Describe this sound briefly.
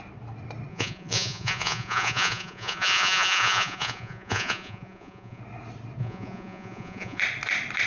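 Hands handling plastic candy packaging in irregular bursts of crinkling and clicking.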